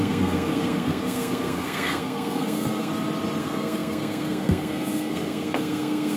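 Onboard sound of a 1989 Ikarus-Ganz 280.94 trolleybus with Ganz electric drive: a steady electrical hum and whine with several held tones. A thump comes just under four and a half seconds in and a sharp click about a second later.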